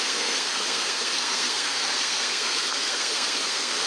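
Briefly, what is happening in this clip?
Mountain torrent rushing over rocks: a steady, unbroken rush of water.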